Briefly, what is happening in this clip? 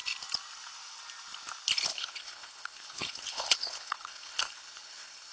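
Light handling noise of coving being pressed and fitted into the wall–ceiling corner: irregular small clicks, scrapes and squeaky rubbing, with a few sharper clicks standing out.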